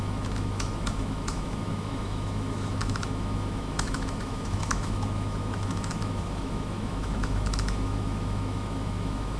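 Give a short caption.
Typing on a computer keyboard: irregular keystrokes with short pauses, over a steady low hum.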